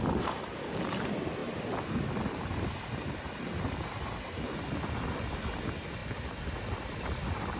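Caspian Sea surf breaking and washing up a sandy beach, with wind rumbling on the microphone throughout.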